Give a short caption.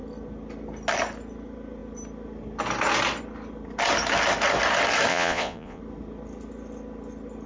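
Small metal hardware rattling and clinking in a plastic parts bin as it is rummaged through by hand, in irregular bursts with pauses between.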